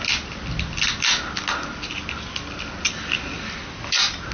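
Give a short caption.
Hands peeling the shell off a large raw red devil shrimp: the shell cracks and snaps in scattered sharp bursts as it is pulled away from the meat.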